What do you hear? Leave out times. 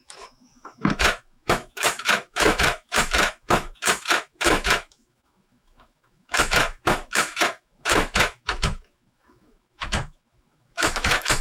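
Clover 810S manual typewriter being typed on.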